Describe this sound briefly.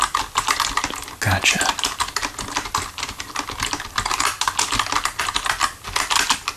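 Typing on a computer keyboard.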